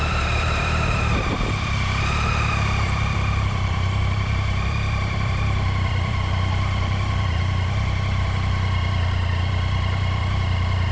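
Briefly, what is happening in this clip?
2017 Triumph Tiger XCx's three-cylinder engine running steadily at low road speed.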